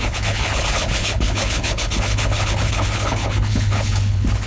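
Felt-tip marker scribbling on paper in quick, faint back-and-forth strokes as it fills in a drawn eye.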